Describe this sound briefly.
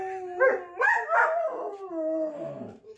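German Shepherd howling.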